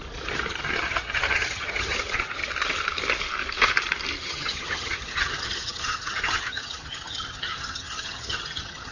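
Footsteps and rustling on a forest path strewn with dry leaves and twigs: a continuous crackle with a few sharper snaps.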